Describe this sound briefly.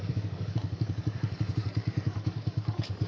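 Motorcycle engine running steadily while the bike is ridden, heard close up from the bike itself.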